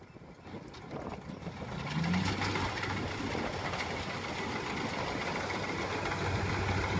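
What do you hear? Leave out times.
Kubota rice combine harvester working in the field: a steady diesel engine drone under a dense mechanical din from the harvesting machinery.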